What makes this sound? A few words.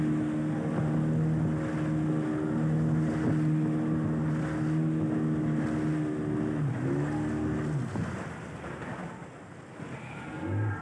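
motorboat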